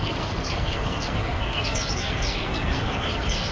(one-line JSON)
{"title": "雲林縣水林鄉蕃薯村 - Penthouse platform", "date": "2014-02-01 07:32:00", "description": "On the Penthouse platform, Neighbor's voice, Birdsong sound, Chicken sounds, The sound of firecrackers, Motorcycle sound, Zoom H6 M/S", "latitude": "23.54", "longitude": "120.22", "timezone": "Asia/Taipei"}